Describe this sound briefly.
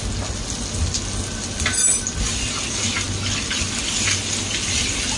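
Eggplant omelette sizzling as it fries in shallow oil in a nonstick pan, a steady sizzle with scattered crackles and pops.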